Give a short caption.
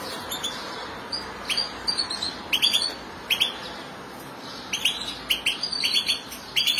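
European goldfinches calling.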